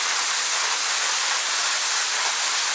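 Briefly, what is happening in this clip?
Waterfall pouring down a rock face and splashing onto the rocks at its foot: a steady rush of falling water that never lets up.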